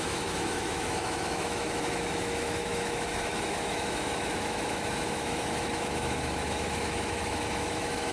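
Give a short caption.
Forestry mulcher running steadily, with a dense engine noise and a constant whine on top.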